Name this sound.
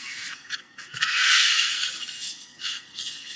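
paper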